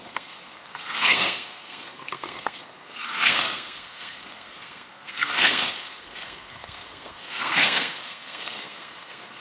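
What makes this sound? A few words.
scythe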